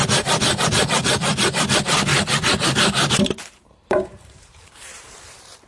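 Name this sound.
hand saw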